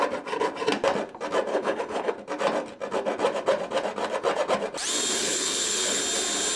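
A metal file scraping back and forth across the steel van floor in quick, irregular strokes. About five seconds in, a cordless drill with a wire cup brush starts and runs steadily, a high whine with a hiss, as it scrubs rust and loose paint off the floor.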